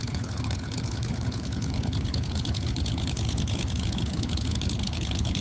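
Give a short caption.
Several motorcycle engines idling together, a steady low-pitched running sound that holds level without breaks.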